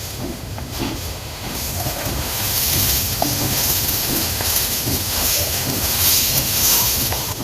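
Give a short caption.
Butter sizzling in a frying pan under a tortilla wrap toasting on low heat.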